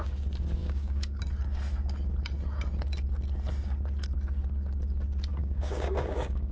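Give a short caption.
Close-miked mouth sounds of a person eating zhajiangmian noodles: wet chewing and small clicks.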